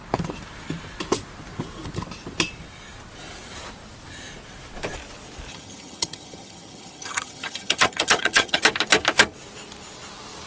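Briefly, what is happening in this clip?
Hand tools working on wooden window trim: faint scattered clicks.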